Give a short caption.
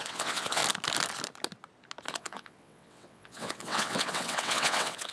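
Thin clear plastic bags crinkling as the sealed toy monster trucks inside are handled.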